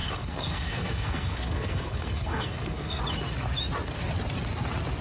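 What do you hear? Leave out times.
A flock of Zwartbles sheep trotting along a muddy lane, their hooves shuffling and patting on the ground. Small birds chirp in short, repeated notes, over a low rumble of wind.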